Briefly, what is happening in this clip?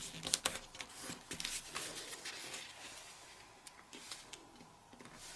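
A sheet of printer paper being folded and creased by hand: on-and-off rustling and short crisp scrapes as fingers press the flaps down and run along the folds.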